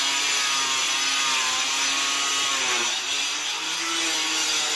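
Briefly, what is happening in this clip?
Handheld angle grinder with a cutting disc running steadily as it cuts a long straight line through a 4 mm GRC fibre cement board.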